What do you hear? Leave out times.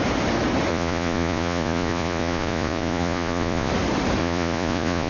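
Iguazu Falls, a huge waterfall, pouring into its gorge with a loud, steady rush of water that never changes.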